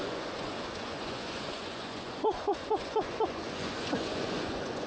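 Steady wash of surf on a beach. About two and a half seconds in, five short, evenly spaced pitched calls, about four a second, each rising and falling.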